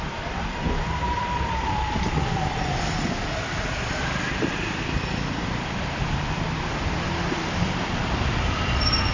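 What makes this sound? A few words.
traffic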